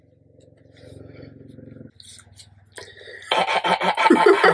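Laughter breaking out about three and a half seconds in, in quick choppy pulses, preceded by a faint low hum.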